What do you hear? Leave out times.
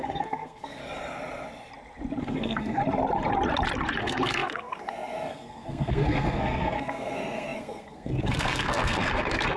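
Scuba diver breathing through a regulator underwater.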